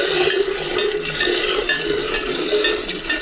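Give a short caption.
Bells on grazing livestock clinking and ringing irregularly, many short clear notes overlapping, as the animals move.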